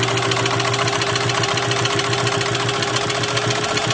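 Singer 15 sewing machine with a potted motor driving it directly through a worm gear, running steadily while stitching through leather. A steady motor whine sounds under a rapid, even clatter of needle strokes.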